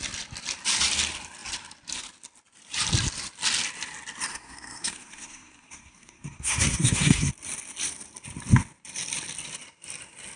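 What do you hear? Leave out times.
Irregular crunching footsteps on gritty rock and loose stone, with a few low thumps.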